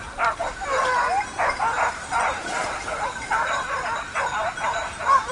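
A pack of hunting hounds giving tongue, several dogs baying and yelping in quick, overlapping cries without a break: the sign that they are working a scent.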